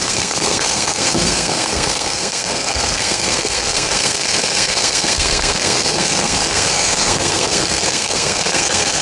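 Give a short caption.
Chunks of meat and a bone-in rib sizzling steadily on a barbecue grill's wire mesh over open flame, fat flaring up as it cooks. Scattered sharp pops and clicks.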